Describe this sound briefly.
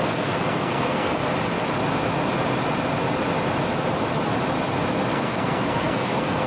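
Floatplane engine and propeller heard from inside the cabin.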